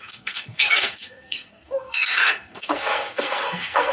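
A metal spoon clinking and scraping against a kadai in a series of short, irregular strokes, the loudest a little over two seconds in, as ingredients are stirred while dry-roasting without oil.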